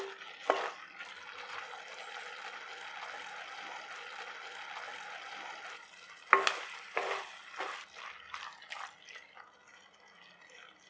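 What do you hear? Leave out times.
Squid masala sizzling in a pot, with a spatula stirring and scraping against the pot now and then.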